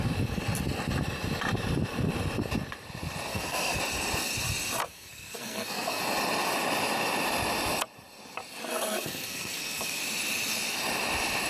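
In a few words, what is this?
simmering pan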